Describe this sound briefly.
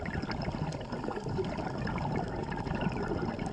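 Scuba breathing underwater.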